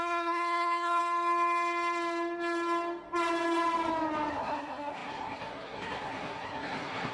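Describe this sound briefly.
A train rolls past with a steady rumble and rail noise.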